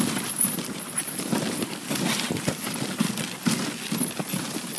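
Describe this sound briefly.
Dog sled moving fast over a snowy trail behind a running team of sled dogs: a steady low rumble of the sled over the snow with uneven knocks and rattles.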